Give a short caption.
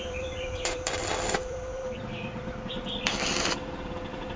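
Stick (arc) welder tack-welding thin square steel tubing.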